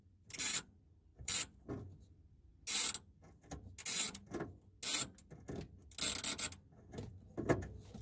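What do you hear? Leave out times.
Tongue-and-groove pliers tightening a threaded fitting nut on a water heater's check-valve line.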